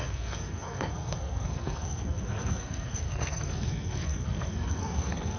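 A steady, high-pitched chorus of crickets, with a low rumble underneath and a few faint footsteps.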